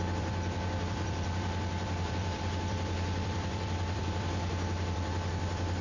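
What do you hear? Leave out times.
Series 661 diesel locomotive's EMD V16 two-stroke diesel engine running steadily as the locomotive travels. It gives a deep, even drone with a few thin steady whining tones above it.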